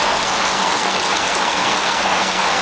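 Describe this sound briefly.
Steady sizzle of food frying in hot oil.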